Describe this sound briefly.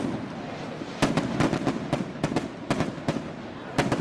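A traca, a long chained string of firecrackers, going off in rapid, irregular loud bangs that come in runs with short pauses between them.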